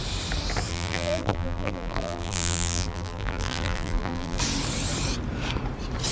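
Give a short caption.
An aerosol spray paint can spraying against a concrete wall in hissing bursts.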